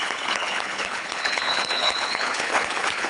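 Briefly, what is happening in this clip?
Audience applauding, many hands clapping.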